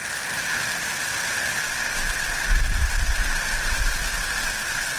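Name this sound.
hand flare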